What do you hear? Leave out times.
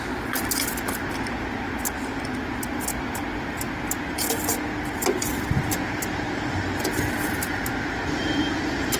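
Great tit on a wooden feeder tray of seeds and nuts: scattered sharp taps and clicks of its beak and feet on the wood and seed shells, over a steady background hum.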